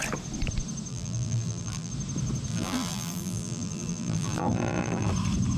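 Ultralight spinning reel being cranked to retrieve a freshly cast lure, faint over a low steady hum.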